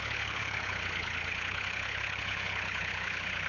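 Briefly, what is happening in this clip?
Farmtrac 45 tractor's three-cylinder diesel engine running steadily under load while pulling a tine cultivator through dry soil.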